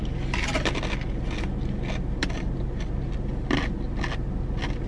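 A paper fountain-drink cup with plastic lid and straw being sipped from and handled: a few brief slurps, scrapes and clicks, over a steady low hum inside the car.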